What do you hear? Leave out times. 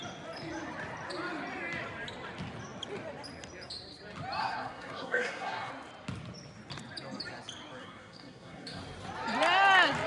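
A basketball bouncing on a hardwood gym floor during play, under spectators' voices in an echoing gym.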